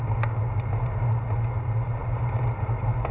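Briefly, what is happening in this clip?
Steady low wind rumble and road vibration picked up by a handlebar-mounted action camera on a bicycle rolling along a wet street, with tyre noise on the wet pavement.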